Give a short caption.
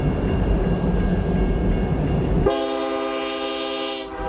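Norfolk Southern freight train led by EMD SD70ACe diesel locomotives passing, its air horn sounding three blasts.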